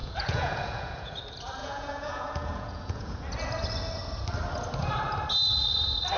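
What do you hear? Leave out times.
Basketball being dribbled and bouncing on a gym floor in a large hall, with players calling out to each other.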